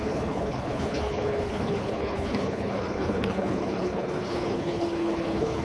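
Nippori-Toneri Liner 330-series rubber-tyred automated guideway train running, heard from inside the car: a steady rumble of running noise with a thin whine that slowly falls in pitch.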